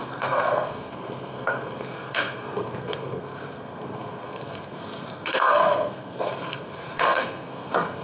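Scattered clinks and knocks of a metal slotted spoon and small bowls against a kadhai as chopped tomatoes and green chillies are tipped into the simmering sauce. The loudest knocks come a little past halfway and about a second and a half later.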